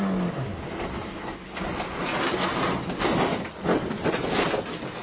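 Onboard sound of a rally car: the engine holds a steady note, then drops away about half a second in, followed by a run of irregular knocks, bangs and scraping as the car loses grip and crashes, tumbling over.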